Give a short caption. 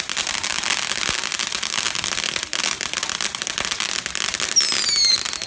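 Consumer ground firework crackling continuously: a dense, rapid run of small sharp pops.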